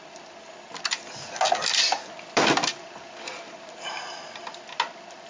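Clicks and knocks of a screwdriver and the small plastic TV case being handled on a table. A short scrape a little over a second in is followed by a sharp clack, the loudest sound, about two seconds in, with a few lighter clicks after.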